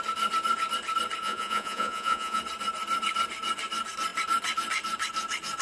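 Hand file scraping across a metal bracket clamped in a bench vise, in quick short strokes, with a steady high ring under them. The strokes break off briefly near the end.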